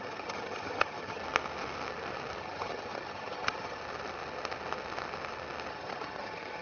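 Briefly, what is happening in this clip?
Gas-shielded (dual shield) flux-cored arc welding on a vertical 3G test plate, laying the fill pass.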